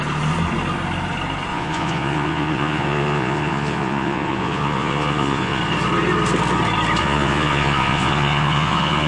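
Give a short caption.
Diesel engine of a lorry heavily loaded with sugarcane, running as it drives slowly along a rough dirt track.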